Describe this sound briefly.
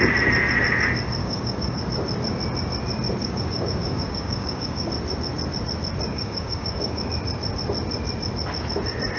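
Night insects.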